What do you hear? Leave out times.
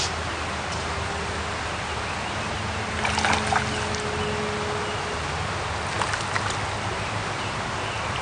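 Small stream flowing steadily.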